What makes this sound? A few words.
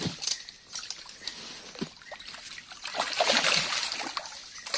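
fish splashing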